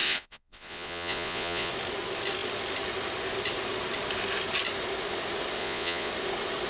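Drive mechanism of an opened CD clock radio running: a small motor and gear train whirring steadily, with a faint light tick about once a second. A single click just under half a second in.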